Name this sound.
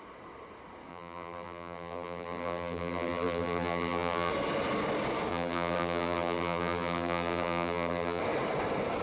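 electric train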